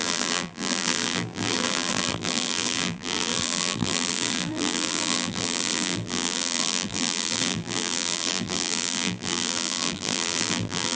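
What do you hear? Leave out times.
Aluminium cylinder head of a Toyota 2TR engine being rubbed back and forth by hand on sandpaper over a flat glass plate.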